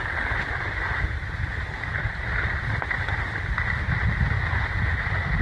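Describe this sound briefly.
Skis sliding and scraping over packed snow, with wind rushing over the microphone: a steady hiss over a low rumble.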